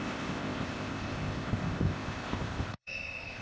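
Wind rushing on the microphone over breaking ocean surf. It cuts out for a split second near the end and comes back a little quieter.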